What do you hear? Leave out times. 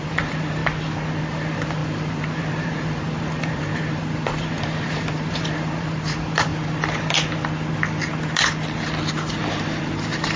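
Small cardboard box being pried and peeled open by hand.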